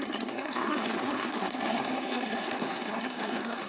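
Water pouring steadily into a container, filling it.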